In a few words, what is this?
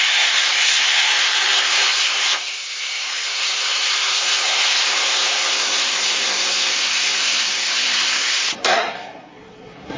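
plasma cutter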